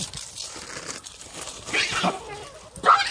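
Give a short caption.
Hamadryas baboons giving short, harsh screeching calls at close range.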